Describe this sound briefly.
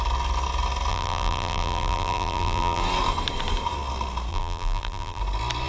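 Yamaha PW80's two-stroke single-cylinder engine running as the bike is ridden on premix, its oil injection bypassed. It revs up several times.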